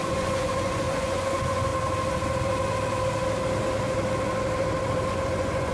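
A tractor engine running steadily as it powers a grape-spreading machine, its conveyor laying fresh grapes out onto a ground sheet for drying into raisins, with a steady whine held on one pitch over the engine noise.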